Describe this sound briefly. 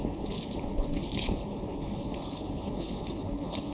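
Chef's knife slicing the fat cap off a whole beef sirloin: irregular short, crisp strokes as the blade cuts through fat and sinew, over a steady low background hum.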